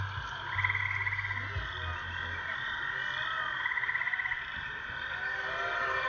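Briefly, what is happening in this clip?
Frogs calling.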